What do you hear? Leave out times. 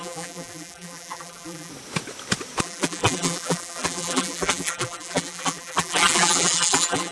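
A feral pig moving inside a wire cage trap: a rapid, irregular run of clicks and knocks from the animal against the mesh and the ground.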